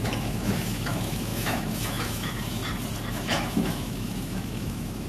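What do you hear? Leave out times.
White sauce sizzling in a hot frying pan of garlic butter on a gas burner, with a metal ladle stirring and clinking against the pan several times.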